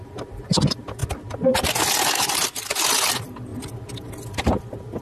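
A sharp click, then a rustling, crinkling scrape lasting about two seconds, then another click near the end.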